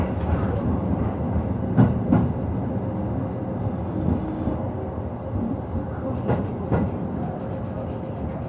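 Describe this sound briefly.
A 209 series electric train braking into a station and drawing to a stop. The wheels click over rail joints and points, the clicks spacing out, while the running noise fades steadily.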